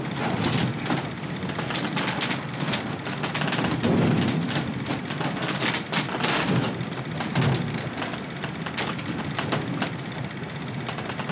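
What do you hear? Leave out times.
Steady running noise inside a crew boat's cabin in rough seas, with frequent knocks and rattles and a few heavier thuds.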